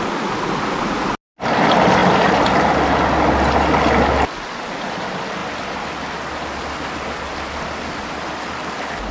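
Shallow creek running over rocks: a steady rush of flowing water. About a second in it cuts out for a moment, comes back louder for about three seconds, then drops to a quieter level.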